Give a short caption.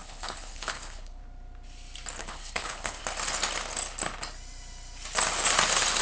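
Loose Lego bricks and Technic parts sliding off the tipped bed of a Lego tipper truck and clattering onto paper.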